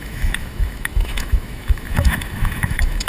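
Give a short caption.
Wind rumbling on the microphone while walking over rocky forest ground.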